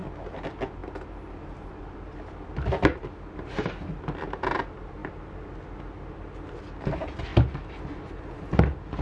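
Cardboard product boxes handled by gloved hands: scattered knocks, rubs and creaks of cardboard, loudest about three, seven and a half and eight and a half seconds in, over a steady low hum.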